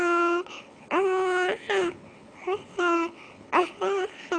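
Young baby cooing and babbling: a string of drawn-out vocal sounds, each held at a steady pitch for about half a second, with shorter ones in between and brief pauses.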